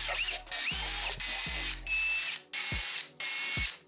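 DeWalt cordless drill boring holes into a black 3D-printed plastic plate, in about five runs that stop and start, the motor's whine rising as it spins up.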